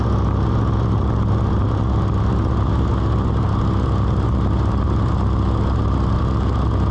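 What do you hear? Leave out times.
Stearman biplane's radial engine running steadily in flight, with a constant rush of air over the open cockpit.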